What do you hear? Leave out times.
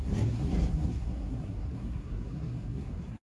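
A car driving slowly on a narrow road, heard from inside: a steady low rumble of engine and tyres.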